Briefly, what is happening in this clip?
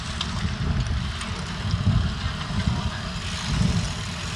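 Wind buffeting the microphone of a camera on a moving bicycle: a gusty low rumble over a steady hiss.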